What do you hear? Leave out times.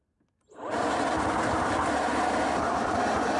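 A 3D-printed ride-on tank's electric drive and plastic tracks running loudly over the ground with a steady motor whine.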